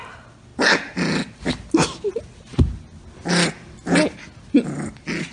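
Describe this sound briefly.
Samoyed puppy play-barking and growling.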